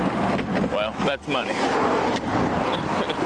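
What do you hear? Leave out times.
Steady noise of highway traffic passing close by, including tractor-trailers.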